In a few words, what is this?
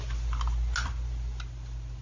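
toy motor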